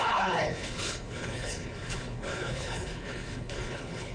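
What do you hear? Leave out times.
Heavy, uneven breathing from two people doing continuous bodyweight squats.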